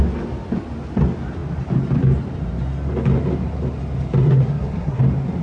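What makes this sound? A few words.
knocks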